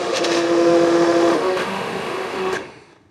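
Hand-held immersion blender running steadily as it purées sauce in a stainless steel pot, then switching off just after two and a half seconds in.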